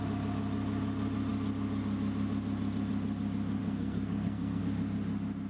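Sheepey Race twin-turbocharged Lamborghini Huracán's V10 engine idling steadily at an even, unchanging pitch; the sound fades out at the very end.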